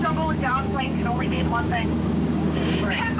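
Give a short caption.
A tour boat's motor running with a steady low hum beneath voices on board.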